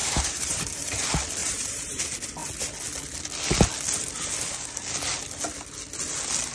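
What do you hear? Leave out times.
Japchae being tossed by hand in a stainless steel bowl: wet glass noodles and vegetables squishing and the plastic glove crinkling, with a few light knocks.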